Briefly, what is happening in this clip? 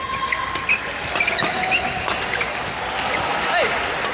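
Shuttlecock struck back and forth by badminton rackets in a fast doubles rally: sharp cracks at irregular intervals.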